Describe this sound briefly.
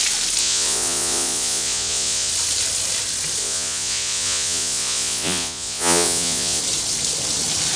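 Garden hose spraying water onto a car's windows and body panels, a steady hiss of spray splashing off the car and onto the wet pavement. A few short knocks sound along the way.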